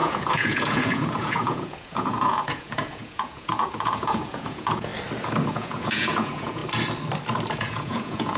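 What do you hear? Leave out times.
Irregular small clicks and light knocks as a replacement double light switch is handled and wired: the plastic switch body, its metal mounting strap and screw terminals, and stiff wires tapping and clicking together.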